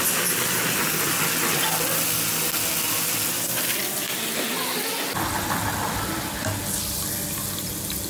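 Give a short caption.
Peanuts deep-frying in hot oil inside a wire spider strainer, a steady sizzle with scattered sharp crackles.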